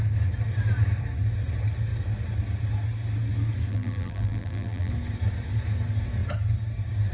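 Jet ski running at speed, its engine and the wind rushing over the microphone making a loud, steady, low rumble, with a short click near the end.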